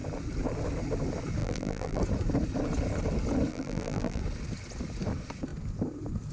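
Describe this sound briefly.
Wind rumbling on an action-camera microphone as a mountain bike rides singletrack, with a constant clatter of short knocks and rattles from the bike going over the rough dirt trail.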